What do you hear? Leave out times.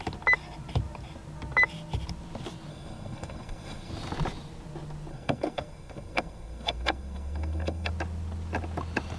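Buttons and switches in a 2004 Cadillac XLR's cabin being pressed one after another: a long, irregular run of sharp clicks.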